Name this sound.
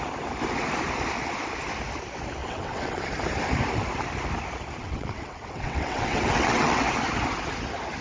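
sea waves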